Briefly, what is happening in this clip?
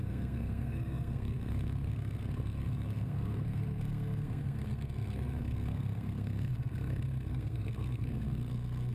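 KTM RC8 V-twin engine running steadily at road speed, heard from the rider's seat with wind rushing past.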